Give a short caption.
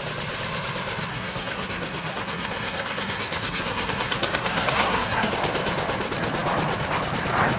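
Kaman K-MAX helicopter with its intermeshing rotors turning.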